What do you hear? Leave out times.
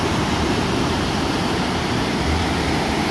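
Ocean surf breaking and washing up a sand beach, with wind rumbling on the microphone.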